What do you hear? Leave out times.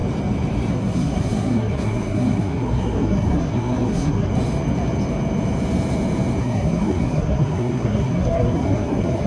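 Cabin noise of an E7/W7-series Hokuriku Shinkansen train braking into a station: steady rumble of the running gear, with a faint whine that falls slowly in pitch as the train slows toward a stop.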